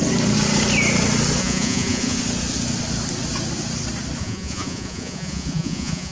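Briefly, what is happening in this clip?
Outdoor ambience with a steady high hiss.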